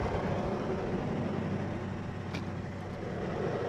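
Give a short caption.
Heavy farm tractor diesel engines running and working in deep mud.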